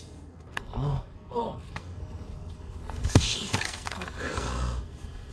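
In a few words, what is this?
slingshot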